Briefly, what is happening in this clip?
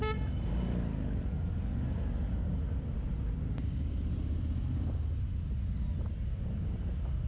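Harley-Davidson motorcycle engines rumbling at low speed in a slow-moving group.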